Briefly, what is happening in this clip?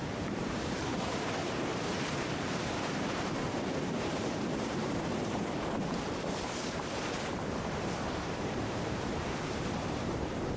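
Ocean surf and wind rushing steadily at a lava ocean entry, with wind buffeting the microphone.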